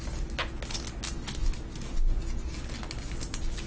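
Topps WWE trading cards being flipped and slid past one another in the hands: a series of short card flicks and swishes, with a sharper click near the end.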